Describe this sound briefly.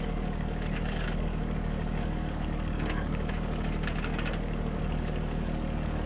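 Compact loader tractor's engine running steadily, heard from the driver's seat, with a few light clicks and rattles here and there.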